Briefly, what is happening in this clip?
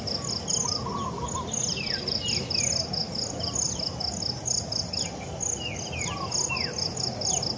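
Outdoor tree-canopy ambience.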